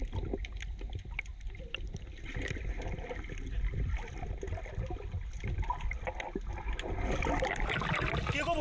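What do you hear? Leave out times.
Seawater churning and splashing around a waterproofed GoPro action camera as it plunges into shallow sea.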